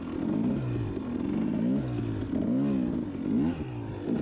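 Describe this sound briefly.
Dirt bike engine running under way off-road.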